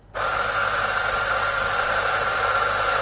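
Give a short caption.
Espresso preparation at a commercial espresso machine.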